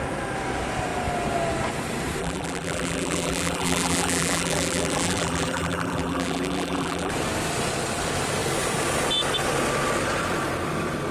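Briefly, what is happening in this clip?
A convoy of tractors driving past, their diesel engines running, with a steady rush of noise that swells and fades as each vehicle goes by.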